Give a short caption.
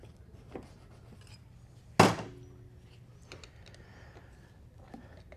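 Scattered metal clicks and knocks of a screwdriver prying at the servo cover of an automatic transmission case and of small parts being handled on a steel bench.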